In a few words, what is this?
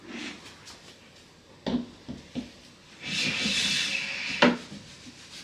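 desk drawer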